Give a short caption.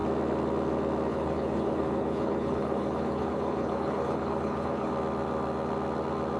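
Paramotor engine and propeller running steadily in flight, a constant drone with an even pitch.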